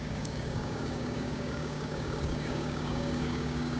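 A vehicle's engine running with a steady low hum, growing slowly louder, as it pulls up.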